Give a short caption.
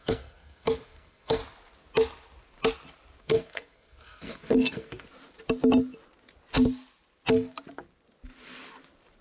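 An axe chopping into a standing wooden pole.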